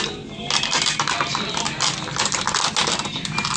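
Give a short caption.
Clear plastic blister packaging crackling and clicking in quick, irregular snaps as it is slid out of its cardboard box and handled.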